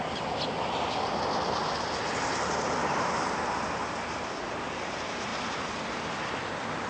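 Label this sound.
ambient noise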